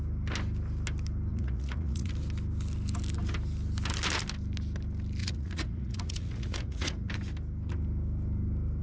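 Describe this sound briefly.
Tyvek house wrap sheeting rustling and crinkling in short scratchy sounds as it is cut with a utility knife and folded around a door's metal straps to mask them for paint.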